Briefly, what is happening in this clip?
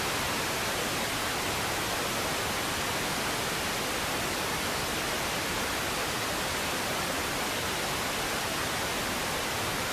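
Loud, steady hiss of analog TV static, the noise of an empty video signal showing snow.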